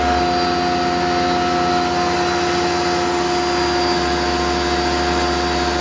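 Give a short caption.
Tormach PCNC 1100 CNC mill running as an end mill cuts the profile of an aluminum block: a steady machining hum with several held whining tones.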